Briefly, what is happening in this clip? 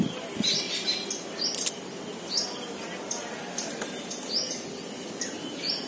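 Small birds chirping over and over in short, high notes, with several louder bursts of rustling and scraping in the branches as kittens clamber about the tree.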